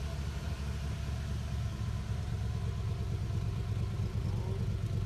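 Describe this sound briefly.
Shelby Cobra roadster's engine idling steadily, a low, even engine note with no revving.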